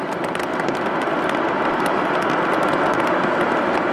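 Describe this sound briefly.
Boeing 777 twin jet engines at takeoff power on the takeoff roll.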